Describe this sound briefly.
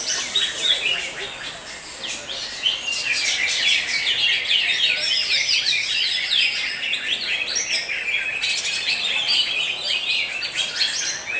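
Greater green leafbird (cucak hijau) singing a fast, continuous run of varied chirps and trills.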